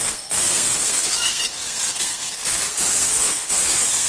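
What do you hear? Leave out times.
Double-head mitre saw at work.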